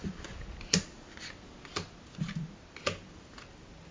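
Magic: The Gathering cards being handled and laid down on the table: four light, sharp clicks about a second apart.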